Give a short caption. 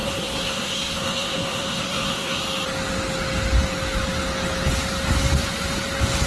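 Vacuum running steadily with a constant whine as its hose sucks at the opening of an underground yellow jacket nest, with occasional knocks and clicks.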